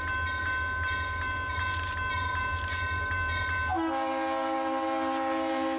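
Diesel locomotive's air horn sounding a long multi-note blast for a grade crossing. The chord changes about four seconds in and the horn stops near the end, over the low rumble of the locomotive's engine and a crossing bell ringing.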